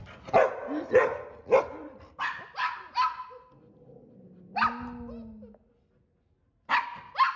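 Pet dogs barking at a street dog outside the gate: a quick run of about seven barks, a single bark about five seconds in followed by a short low whine-like sound, then two more barks near the end.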